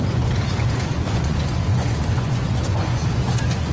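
Light, irregular knocks and footsteps of people walking forward in a line, one of them with a walker, over a steady low hum.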